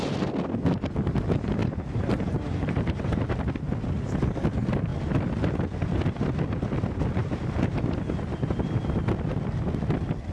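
Wind buffeting the microphone in uneven gusts: a heavy low rumble with crackling spikes.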